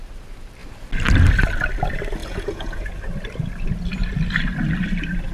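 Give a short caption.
Small waves lapping and sloshing around a waterproof action camera at the sea's surface, with sharp clicks and taps on its housing.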